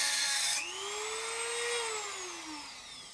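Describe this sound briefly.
Dremel rotary tool with an abrasive cut-off wheel cutting through M5 steel threaded rod, a high-pitched steady whine.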